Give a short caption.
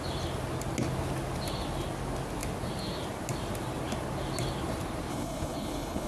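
Fingers pinching and snapping bits of scale foliage off a Chinese juniper shoot.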